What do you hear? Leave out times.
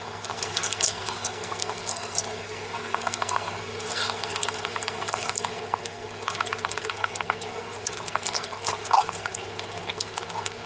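Wooden chopsticks clicking and scraping against a thin-wood bento box as rice and chestnuts are picked out, a quick patter of small ticks with four sharper clicks.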